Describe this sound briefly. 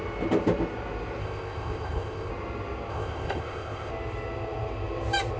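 Class 334 electric multiple unit running, heard at the gangway between carriages.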